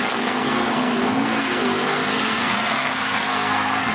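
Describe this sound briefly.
Mud truck engines running hard at full throttle as the trucks race across a dirt track.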